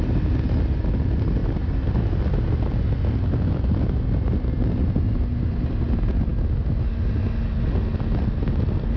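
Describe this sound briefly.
Heavy wind noise on the microphone of a Yamaha MT-03 ridden at about 100 km/h, with the motorcycle's engine running steadily beneath it at cruising revs.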